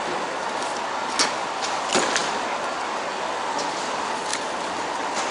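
Airport baggage carousel running with a steady mechanical hum, with a few sharp clicks and knocks, about four, as a soft-sided suitcase is lifted off the belt.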